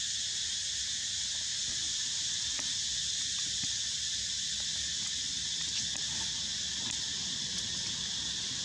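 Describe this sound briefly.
Steady, high-pitched chorus of insects that holds without a break, with a few faint clicks scattered here and there.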